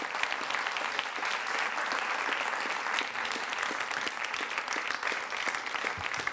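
Audience applauding, steady dense clapping throughout.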